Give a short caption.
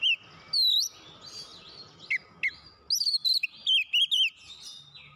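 Oriental magpie-robin singing loud phrases of rapid, sliding whistled and chattering notes.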